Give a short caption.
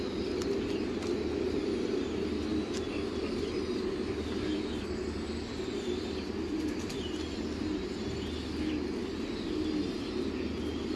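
A large flock of domestic pigeons cooing together in a dense, continuous low chorus, with scattered higher chirps over it.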